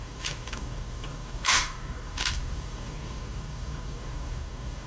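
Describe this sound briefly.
Tang safety of a Browning X-Bolt rifle fitted with a Timney trigger being pushed back and forth.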